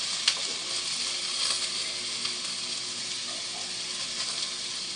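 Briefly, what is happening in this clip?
Mussels sautéing in a stainless steel pot, a steady sizzle that slowly fades.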